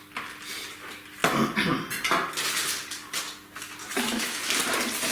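Plastic packaging crinkling and small metal air-tool parts clinking and knocking as they are handled and unpacked from a cardboard box, in irregular bursts with a few louder knocks.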